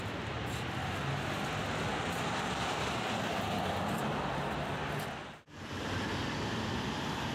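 Road and traffic noise from a moving car: a steady rush of tyres and wind that swells about two and a half to three and a half seconds in and cuts out for a moment about five and a half seconds in.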